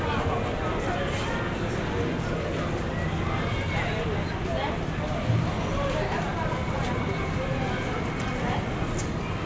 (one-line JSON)
{"title": "LegoLand, Denmark, at Lego shop", "date": "2022-04-03 16:00:00", "description": "atanding at the entrance to Lego shop in Legoland. Sennheiser Ambeo smart headset.", "latitude": "55.73", "longitude": "9.13", "altitude": "65", "timezone": "Europe/Copenhagen"}